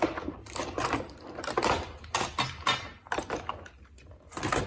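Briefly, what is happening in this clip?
Plastic toy packaging being handled and opened: an irregular run of sharp clicks, taps and crinkles from the plastic tray and cellophane wrap.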